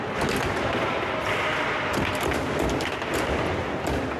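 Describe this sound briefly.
Foosball game in play: the ball is struck and the rods and plastic men clack and knock sharply at irregular intervals, over a steady background murmur.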